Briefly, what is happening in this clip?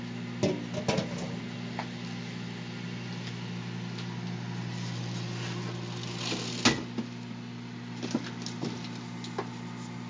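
Microwave oven running with a steady electrical hum. Scattered sharp clinks and knocks of bowls and kitchen utensils sound over it, several of them louder than the hum.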